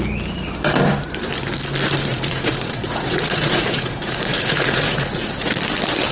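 Plastic courier bag being cut open with scissors and pulled apart by hand, crinkling and rustling irregularly, with one loud sharp noise about a second in.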